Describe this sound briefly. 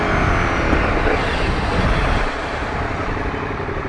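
KTM 990 Super Duke's V-twin engine pulling through the gears on the road, its pitch climbing and dropping as the bike accelerates and shifts, over a steady rush of wind and road noise.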